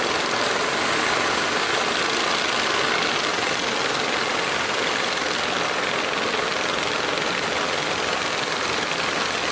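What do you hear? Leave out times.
Steady, unbroken drone of many fishing-boat engines idling together.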